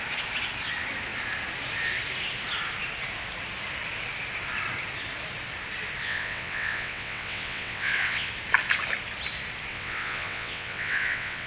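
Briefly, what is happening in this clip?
Outdoor ambience with birds calling in short repeated series, a few times, over a steady low background rumble.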